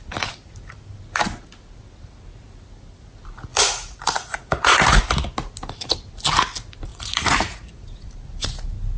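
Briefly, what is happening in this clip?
Sticky slime being pressed, squeezed and stretched by hand, giving dense wet crackling and popping clicks.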